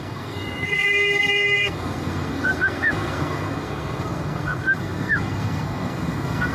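A vehicle horn sounds for about a second, then three short two-note chirps come about two seconds apart, over a steady traffic rumble.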